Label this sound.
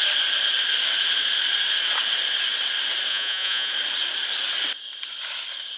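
insects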